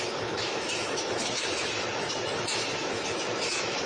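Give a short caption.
Anyang 50 mm skew rolling mill running, its two rolls forming a red-hot steel bar into balls.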